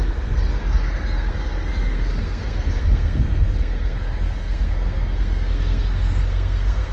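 Wind buffeting the microphone, giving an uneven low rumble under a steady outdoor hiss, with a few faint bird chirps.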